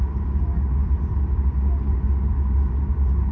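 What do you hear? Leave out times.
Cabin noise of a Boeing 737 MAX 8 taxiing: the CFM LEAP-1B engines run at low taxi power with a steady low rumble and a faint steady whine, and a few light ticks sound from the cabin.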